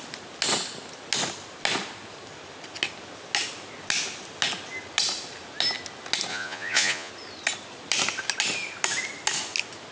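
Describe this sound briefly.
A cleaver chopping again and again into a giant sea snail's thin shell on a wooden chopping block, cracking it apart.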